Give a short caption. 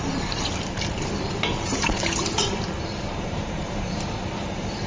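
Onion-tomato masala sizzling in an oiled pan, with a few knocks of the spoon.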